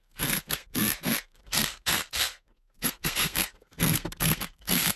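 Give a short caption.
Electric rotary hammer in hammer-only mode driving a chisel bit into an electric motor's aluminum windings. It runs in many short bursts.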